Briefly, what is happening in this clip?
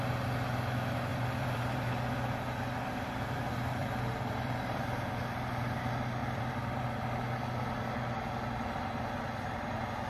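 Allis-Chalmers D21's six-cylinder diesel engine running hard under load, pulling a weight-transfer sled at a steady pitch and slowly getting fainter as the tractor moves down the track.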